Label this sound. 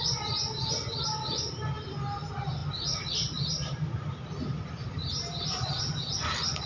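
bird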